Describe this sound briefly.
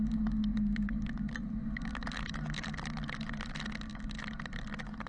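Rain hitting a moving car's windshield and roof, heard from inside, over the steady drone of the car on the road.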